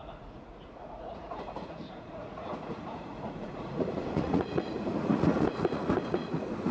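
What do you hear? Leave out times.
Hanshin 5001-series 'Jet Car' electric train pulling away, its traction motors whining and rising steadily in pitch as it accelerates. After a break, another electric train rolls over the station points, its wheels clattering in quick, uneven knocks over the rail joints and switches.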